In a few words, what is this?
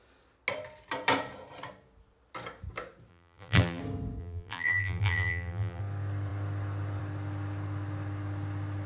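microwave oven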